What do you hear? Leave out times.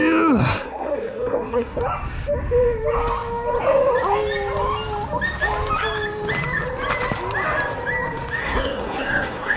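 Hunting dogs whining and yipping in many short, wavering cries.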